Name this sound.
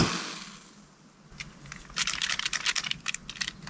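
camping stove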